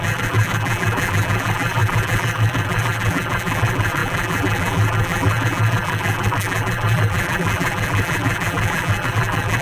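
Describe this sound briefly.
Ford 6.0L Power Stroke V8 turbo-diesel idling steadily, with no revving.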